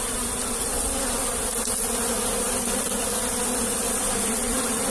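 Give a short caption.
Many Africanized honeybees buzzing steadily as they forage for pollen on a licuri palm's flower clusters.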